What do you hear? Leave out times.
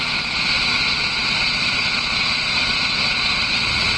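Bandit Beast 3680 horizontal grinder running steadily while grinding firewood into chips, a loud steady drone with a steady high whine.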